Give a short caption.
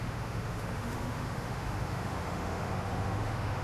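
Road traffic going by: steady noise of cars on the road.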